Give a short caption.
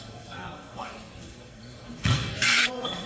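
Basketball game sounds echoing in a gymnasium: a ball bouncing on the hardwood floor, sneakers squeaking and players and spectators calling out.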